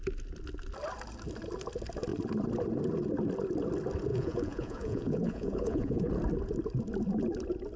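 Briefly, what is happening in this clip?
Muffled underwater gurgling and bubbling, heard with the microphone submerged. It comes in uneven surges.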